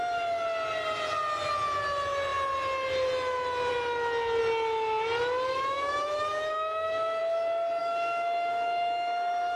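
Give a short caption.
Federal Signal 2001-DC rotating electromechanical warning siren sounding the attack signal.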